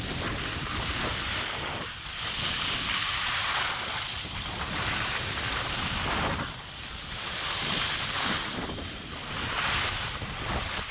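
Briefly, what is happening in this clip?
Wind buffeting the microphone of a camera worn by a downhill skier, with the hiss of skis scraping across the snow that swells and fades with each turn.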